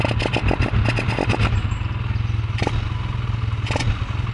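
A Euro 150 motorcycle's single-cylinder engine running on a newly fitted TMX 155 carburettor, with a steady low firing pulse. A fast clattering ticking runs through the first second and a half, and single sharp clicks come near three and four seconds.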